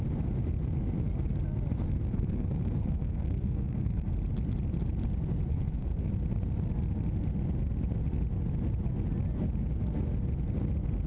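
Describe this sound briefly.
Steady jet airliner cabin noise during descent, from the engines and rushing air, heard inside the cabin over the wing. It is a loud, even low rumble with a faint steady hum and no change.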